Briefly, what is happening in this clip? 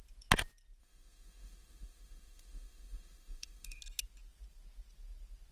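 Aluminium climbing carabiners and quickdraws clinking together as a quickdraw is pulled off the rack.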